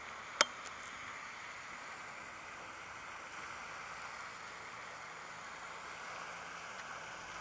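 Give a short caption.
Shallow lake water splashing in a few short bursts around a caught peacock bass, over a steady outdoor hiss.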